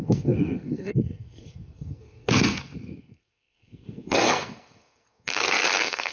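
1.5-inch aerial ball shells going off: two sharp bangs about two seconds apart, then about a second of harsh crackling noise near the end that stops abruptly.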